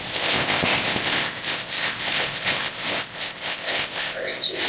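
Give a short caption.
Gold foil balloon crinkling and tearing as a small dog bites and pulls at it.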